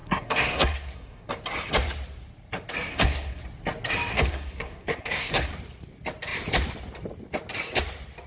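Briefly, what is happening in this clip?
Diesel pile hammer driving a concrete spun pile.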